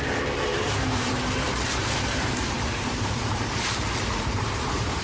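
Oil sizzling steadily in a deep fryer over a low hum, with crinkles of a thin plastic carrier bag being handled, sharpest about one and a half and three and a half seconds in.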